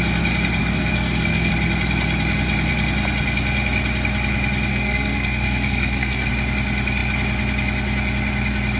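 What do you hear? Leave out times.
Mack MR garbage truck's engine idling.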